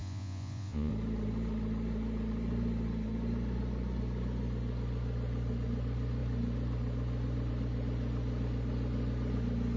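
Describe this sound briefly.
Ferrari SF90's twin-turbo V8 idling steadily.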